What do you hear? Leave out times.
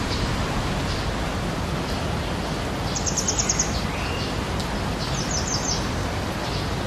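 Steady rushing of flowing water, with songbirds over it.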